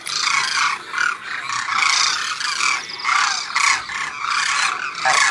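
A flock of demoiselle cranes calling in flight overhead: many short, overlapping calls following one another without a break.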